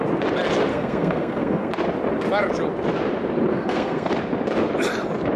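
Fireworks going off, several sharp bangs scattered over a steady crowd noise.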